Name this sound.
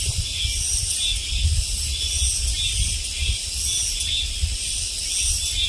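cicadas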